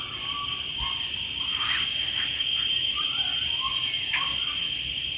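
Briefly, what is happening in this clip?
Crickets trilling steadily at one high pitch, with short, softer calls of some other animal now and then.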